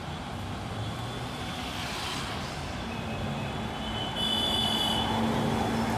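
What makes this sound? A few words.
road traffic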